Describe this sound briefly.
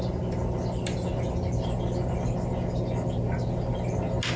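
Steady low hum of running aquarium equipment, with three sharp clicks spread through it.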